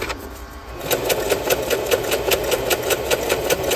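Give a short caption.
Singer electric sewing machine stitching through a folded strip of canvas. A few separate clicks come first.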